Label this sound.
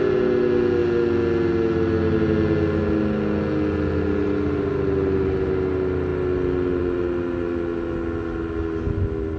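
tornado siren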